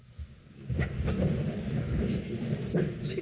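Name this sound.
shuffling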